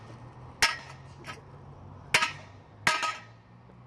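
A few sharp clacks: one about a second in, a faint one soon after, one past two seconds, and one at about three seconds followed by a couple of quick smaller knocks, over a faint steady low hum.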